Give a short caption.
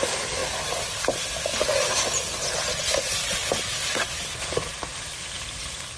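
A few bird chirps over quiet.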